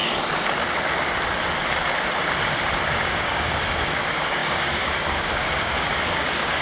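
Steady, even rush of falling water from a pond's spray fountain.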